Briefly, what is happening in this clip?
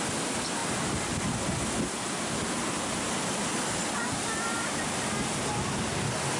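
Steady rushing of the Muko River in flood, a broad continuous roar of fast, churning floodwater.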